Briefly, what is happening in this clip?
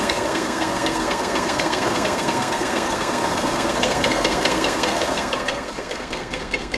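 Stuart beam model steam engine running and driving a rotary pencil sharpener: a fast, even mechanical clatter with a hiss.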